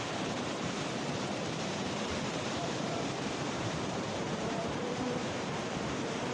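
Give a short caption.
Flash-flood torrent of a swollen river rushing steadily.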